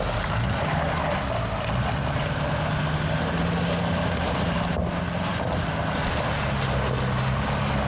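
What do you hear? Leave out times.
Wind buffeting the microphone over a steady low engine drone.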